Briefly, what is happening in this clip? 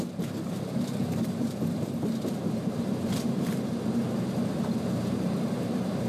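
Boeing 737 touching down and rolling out on the runway, heard from the flight deck: a loud, steady rumble of engines and wheels.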